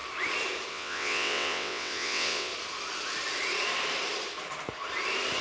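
Electric RC car's motor whining up and down in repeated bursts of throttle, about one rising whine every second or so, as it drifts around a concrete floor on a low power setting.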